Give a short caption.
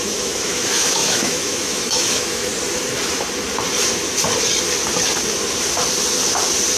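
A metal slotted turner scraping and clinking against a metal wok as green beans and sliced pork are stir-fried, over a steady sizzle.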